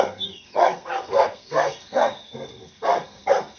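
Dogo Argentino barking over and over at an even pace, about two barks a second.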